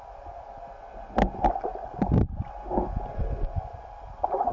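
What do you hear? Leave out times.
Muffled underwater sound picked up by a submerged camera: a steady hum with low rumbling and gurgling, broken by several dull thumps.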